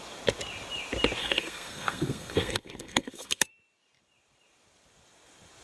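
Outdoor rustling with sharp clicks from a handheld camera being moved about. About three and a half seconds in, the sound cuts out to near silence and then slowly fades back in.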